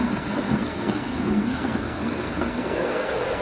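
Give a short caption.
Countertop blender switched on and running at high speed, pureeing raw potatoes, onion and garlic into a pulp.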